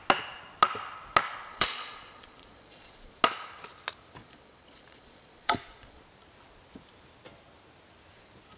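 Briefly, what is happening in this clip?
Hatchet chopping into a wooden pole.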